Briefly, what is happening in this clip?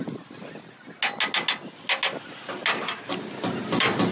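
Hammer blows on metal, sharp and irregular, with some in quick runs.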